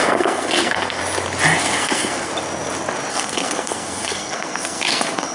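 Footsteps on an asphalt road as a person walks two small dogs on leashes: irregular light scuffs and ticks, with a sharper click about four and a half seconds in.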